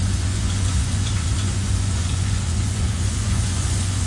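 A steady low hum with a faint, even hiss over it. There are no distinct clinks or knocks.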